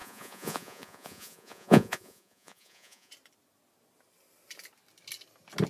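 Keys and a key fob rattling in the hand with light clicks, and a heavy thump about two seconds in, with a second, smaller thump near the end.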